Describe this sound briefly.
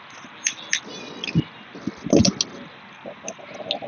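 Boiled crawfish claw shells being cracked and bitten open, a few sharp separate cracks and clicks.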